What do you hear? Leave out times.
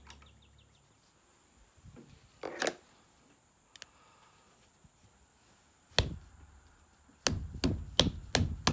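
Knocks from a muzzle-loading flintlock rifle being handled and loaded: a couple of single knocks.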